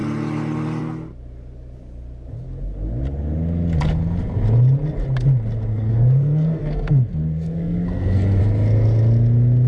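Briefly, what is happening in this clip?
Volkswagen 1.9 TDI turbodiesel engines at full throttle, in two clips. First a car pulls away hard with its engine note rising.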